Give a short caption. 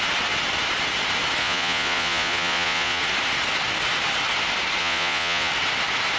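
Aero L-39 Albatross jet's engine and rushing air in the cockpit, an even steady hiss, during a banked turn in the airport traffic pattern.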